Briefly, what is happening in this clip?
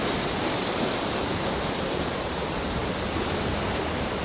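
Rough Atlantic surf churning among shoreline rocks: a steady, unbroken rush of waves.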